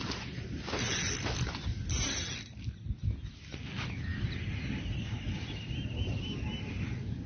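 Spinning reel's drag ratcheting in two short bursts about a second apart as a hooked fish pulls line off the spool.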